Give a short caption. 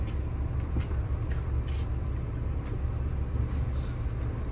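Steady low rumble inside a car cabin.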